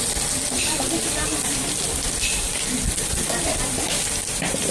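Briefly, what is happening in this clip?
Paste frying in oil in a kadai, sizzling faintly and steadily, with a few sharp clicks or pops.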